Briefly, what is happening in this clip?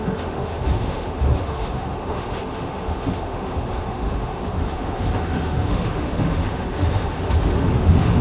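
Tram running along the track between stops.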